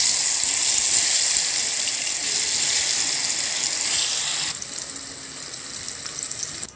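Cornflour-coated paneer cubes sizzling as they deep-fry in hot oil. The sizzle is loud at first, drops to a lower level about four and a half seconds in, and cuts out near the end.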